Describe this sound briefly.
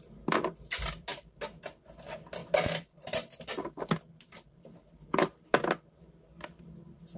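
Handling noise at a top-loading washing machine's lid and control panel.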